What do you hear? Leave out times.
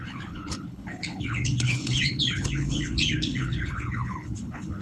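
Small birds chirping in the background, a busy run of short chirps over a steady low hum.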